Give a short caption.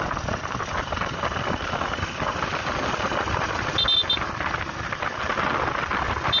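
A motorcycle running along a road, its engine mixed with steady wind rush on the phone's microphone.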